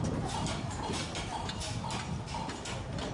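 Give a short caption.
Construction-site din: a rapid, irregular run of sharp metallic clicks and knocks over a low steady rumble of machinery.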